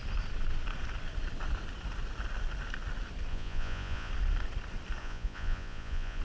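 Skis running over groomed snow: a steady scraping hiss from the edges, with a few stronger scrapes as the skier turns. Wind buffets the camera microphone underneath as a low rumble.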